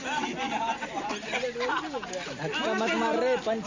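Several people talking and calling out over one another, a loose chatter of voices.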